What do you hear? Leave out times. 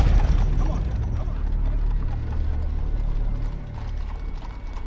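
Film soundtrack street ambience.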